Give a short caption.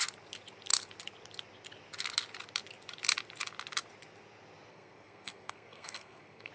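A rat gnawing and chewing a piece of pumpkin: short, irregular crisp crunches and clicks from its teeth, coming in clusters with quieter gaps between.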